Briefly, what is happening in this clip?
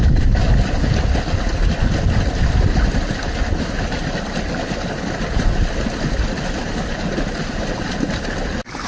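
A meltwater brook running and murmuring.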